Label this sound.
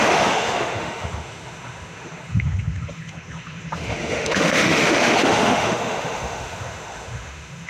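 rushing noise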